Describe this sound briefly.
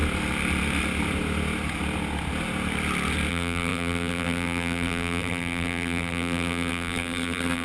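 Motocross dirt bike engine heard from on board, revving up and down through the gears as it is ridden around a dirt track, with wind rushing over the microphone.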